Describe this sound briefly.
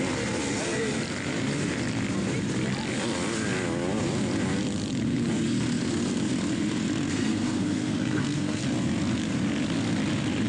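Sidecar motocross racing outfits running on a dirt track, their engines loud and continuous, the pitch rising and falling again and again as they rev up and back off.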